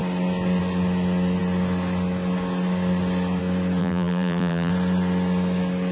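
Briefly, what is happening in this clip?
Boat engine running steadily at cruising speed.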